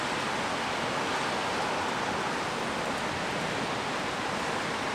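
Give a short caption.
Steady rain, an even hiss with no pitch, with a few sharp ticks scattered through it.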